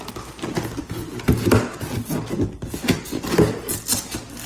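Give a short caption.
A cardboard Lego box being opened by hand: knocks and scrapes as the perforated flap is torn open.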